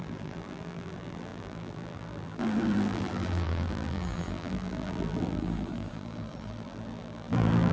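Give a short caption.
Car engines running in street traffic, their notes rising and falling as cars pull away and pass.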